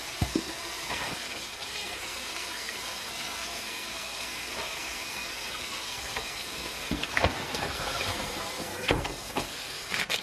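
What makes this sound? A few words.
water tap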